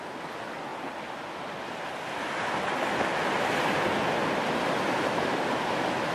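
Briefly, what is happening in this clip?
Caribbean Sea surf breaking on the beach, a continuous wash that swells and eases in three long surges.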